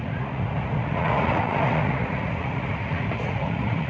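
Class 323 electric multiple unit heard from inside the carriage, running at speed with a steady low rumble. A louder rush of noise swells for about a second near the start.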